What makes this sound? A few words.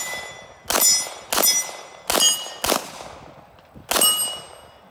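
gunshot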